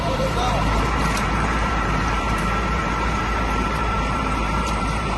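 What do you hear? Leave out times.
A fire engine's motor running steadily.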